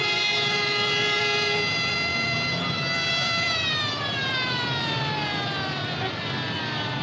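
Mechanical fire-engine siren holding a steady wail, then winding down in pitch through the second half, over a low rumble.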